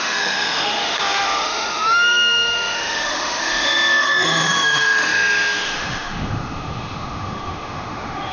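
Electric motor and propeller of a Durafly Slow Poke RC plane whining in flight. The pitch rises briefly about two seconds in, then falls steadily over the last few seconds.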